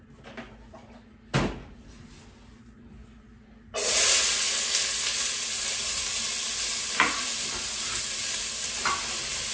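Diced onion hitting hot olive oil in a stainless steel pot: a loud sizzle starts suddenly about four seconds in and goes on steadily, with a few light knocks of the utensil against the pan as the onion is stirred. Before it, a single sharp knock.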